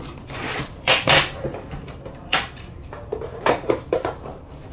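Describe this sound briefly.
A sealed trading-card box being unwrapped and opened by hand: plastic shrink wrap crinkling and tearing, cardboard sliding, and a metal card tin handled and opened, as scattered rustles and clicks.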